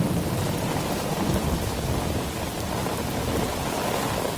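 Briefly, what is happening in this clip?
Heavy rain pouring steadily onto a wet paved street.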